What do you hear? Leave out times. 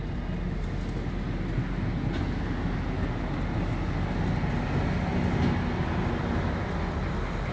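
Slow-moving MARC passenger coaches rolling over a grade crossing, wheels rumbling and clattering steadily.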